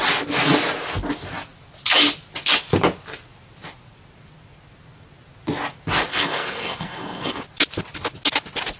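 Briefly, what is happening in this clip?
Irregular rustling and rubbing of material being handled, broken by many sharp clicks and ticks.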